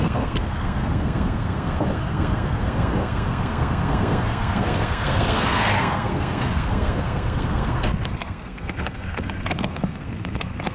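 Wind buffeting the microphone of a camera on a moving bicycle, with road noise throughout. About five and a half seconds in, a car passes the other way, swelling and fading. In the last few seconds the wind eases and a run of light clicks and knocks is heard.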